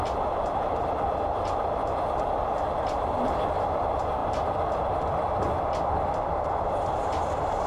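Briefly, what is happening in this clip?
Train running steadily, heard from inside the passenger car.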